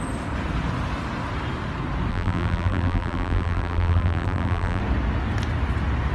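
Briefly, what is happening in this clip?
Steady rumble of road traffic.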